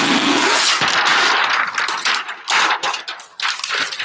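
A large sheet of flip-chart paper rustling and crackling as it is flipped over the top of the easel pad. The sound is loud and continuous for the first few seconds, then comes in shorter bursts near the end.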